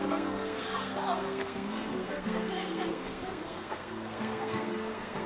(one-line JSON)
{"title": "Śródmieście, Gdańsk, Poland, at the fountain", "date": "2014-08-13 18:40:00", "latitude": "54.35", "longitude": "18.65", "altitude": "10", "timezone": "Europe/Warsaw"}